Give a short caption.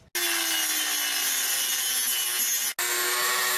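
Dremel rotary tool grinding off the head of a stripped caliper-bracket bolt.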